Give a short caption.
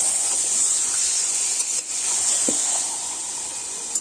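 Marinated chicken pieces sizzling in hot oil in a kadai, a loud, steady frying hiss.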